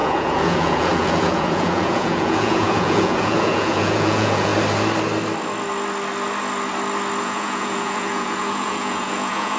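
Countertop blender motor running at full speed, chopping corn kernels in water into a purée; its low sound shifts as the load changes. About five seconds in it changes to a steadier, even hum.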